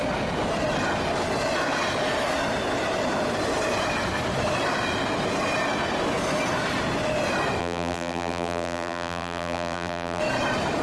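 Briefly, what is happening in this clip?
Double-stack container cars of a CSX freight train rolling steadily past, steel wheels clicking on the rails. A steady ringing tone sits under higher wavering wheel squeals.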